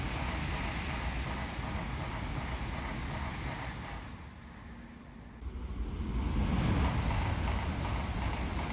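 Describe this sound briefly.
Shinkansen bullet trains passing at high speed, one after another: a loud, steady rush of air and wheel-on-rail noise.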